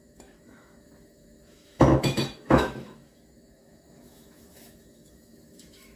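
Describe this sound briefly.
Steel kitchenware clanking.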